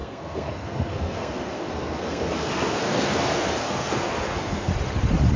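Small waves washing up and drawing back over sand at the water's edge, one wash swelling and fading about halfway through. Near the end, wind buffets the microphone with a low rumble.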